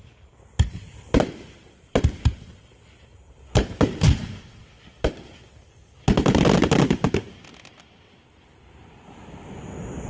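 A series of sharp bangs at uneven intervals, then a rapid crackling burst lasting about a second a little past halfway. A faint steady rumble comes in near the end.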